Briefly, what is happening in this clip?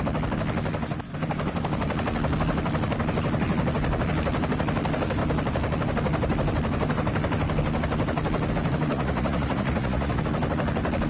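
Helicopter flying low and hovering, running loud and steady.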